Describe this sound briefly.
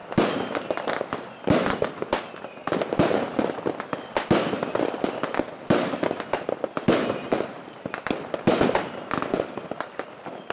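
Fireworks going off.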